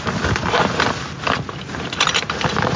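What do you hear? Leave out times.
Camp stove and metal cookware being handled and packed into a pouch.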